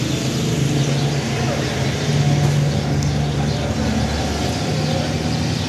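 Street traffic noise with a motor vehicle engine running steadily as a low, even hum.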